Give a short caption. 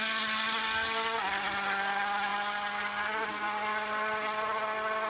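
Ford Fiesta WRC rally car's turbocharged four-cylinder engine under hard acceleration as the car pulls away. The note climbs steadily in each gear.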